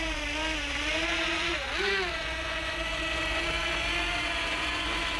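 Potensic Atom SE quadcopter in flight: its propellers give a steady whine of several tones. The pitch wavers as the motors adjust, with a brief dip and rise about one and a half seconds in.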